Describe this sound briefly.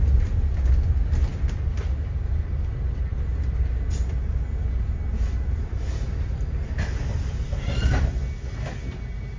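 Inside a moving city bus: steady low engine and road rumble.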